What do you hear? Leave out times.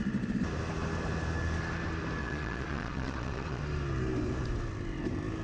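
Yamaha 250cc two-stroke dirt bike engine, heard close from the bike, revving up and down again and again as the rider works the throttle and gears along a dirt trail.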